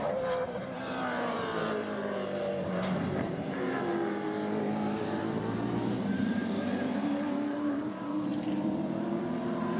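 Sports sedan race cars passing at speed, led by a NASCAR V8-powered VK Commodore. Several loud engine notes overlap, their pitch sliding up and down as the cars rev, lift and change gear through the corners.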